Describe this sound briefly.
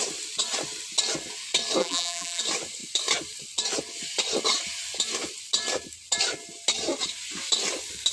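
Cut potato sticks frying in hot oil in a metal kadai, a steady sizzle.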